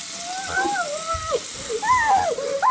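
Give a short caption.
A child's high-pitched wordless voice, wailing and squealing in long gliding tones.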